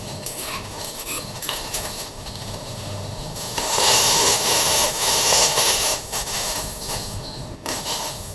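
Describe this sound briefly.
A steel spoon stirring agar agar (china grass) in a stainless steel saucepan of boiling water, with many clicks and scrapes of the spoon against the pan.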